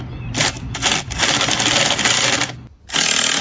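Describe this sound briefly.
Cordless impact driver driving a screw into a wooden chair seat, in four bursts of rapid hammering.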